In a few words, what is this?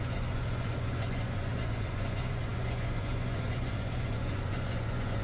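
tractor engine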